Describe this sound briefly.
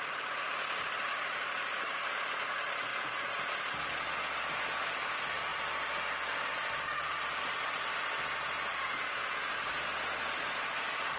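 Terraplane TD38 (Dongfeng) compact diesel tractor engine running steadily while the tractor works its front loader.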